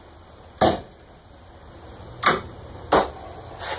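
Three sharp clicks and a fainter fourth as the switch on a homemade dust collector is worked, with no motor running up: the collector does not start, a sign of its wiring fault.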